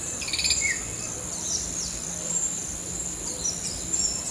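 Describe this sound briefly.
Birds chirping over a steady high-pitched whine of insects.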